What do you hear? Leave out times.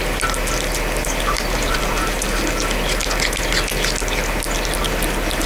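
A red tabby and white cat licking a squeeze-tube paste treat, a steady run of small wet licking and smacking clicks.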